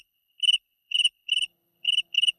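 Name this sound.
cricket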